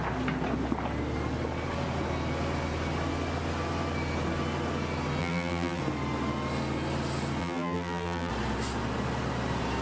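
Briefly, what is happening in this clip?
Heavy diesel engines of dump trucks and a wheel loader running steadily, the engine pitch shifting as they work.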